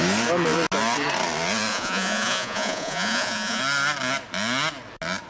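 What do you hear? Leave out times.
Motocross motorcycle engines revving hard as riders accelerate, shift and back off around the track. The pitch climbs and falls again and again.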